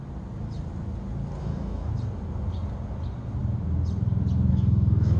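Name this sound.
sparrow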